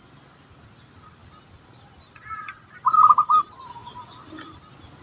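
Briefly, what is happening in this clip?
Zebra dove (perkutut) cooing.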